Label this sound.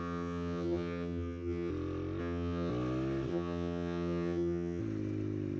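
dirt bike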